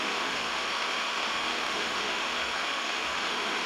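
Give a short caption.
FLEX polisher running steadily with a foam pad-cleaning brush held lightly against the spinning foam polishing pad, scrubbing built-up compound and clear-coat dust out of the pad's clogged cells. A constant motor hum and whine under an even scrubbing hiss.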